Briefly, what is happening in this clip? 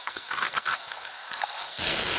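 Flux-core wire welding arc crackling in short bursts.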